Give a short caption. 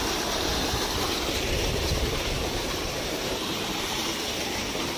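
Small waterfall pouring into a pond: a steady rush of splashing water, with a low rumble underneath.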